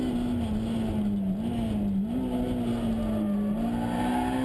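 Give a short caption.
Honda S2000's four-cylinder engine running at steady high revs, heard from inside the cabin.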